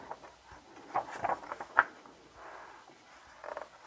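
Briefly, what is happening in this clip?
Thick pages of a hardcover photobook being turned by hand: soft paper rustling and sliding.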